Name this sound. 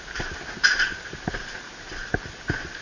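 footsteps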